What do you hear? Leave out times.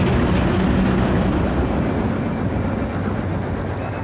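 A deep, steady vehicle rumble under blowing wind.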